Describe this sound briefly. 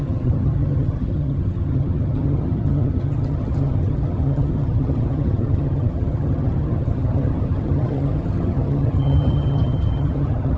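CTA 2600-series rapid-transit car running at speed, heard from on board: a loud, steady, deep rumble of wheels on rail.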